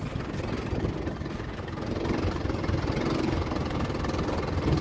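A small fishing boat's engine running steadily under a dense hiss of storm noise, growing a little louder about two seconds in.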